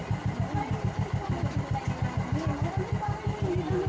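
Yamaha Mio Soulty scooter's single-cylinder four-stroke engine idling with an even, rapid putter, its carburetor freshly tuned at the air (minor) screw, a tuning said to take away its vibration.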